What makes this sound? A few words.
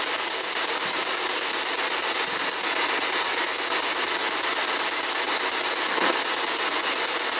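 static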